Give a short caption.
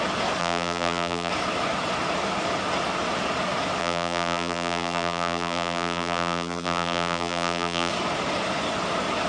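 A vehicle engine running steadily, a continuous drone with a constant hum.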